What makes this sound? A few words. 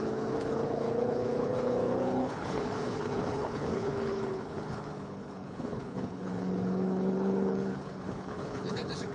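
car engine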